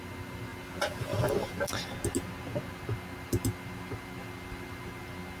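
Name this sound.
computer mouse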